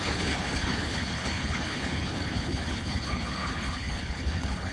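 Passenger train running along the track, a steady low rumble that eases off slightly.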